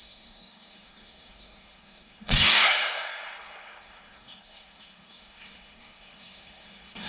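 A single gunshot about two seconds in, its report dying away over about a second. Behind it, faint high-pitched chirping pulses about three times a second.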